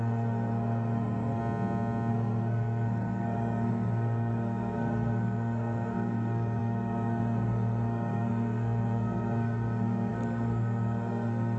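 Cabin drone of a Fokker 100 climbing after takeoff: its rear-mounted Rolls-Royce Tay turbofans run at climb power, a steady loud hum made of many steady tones.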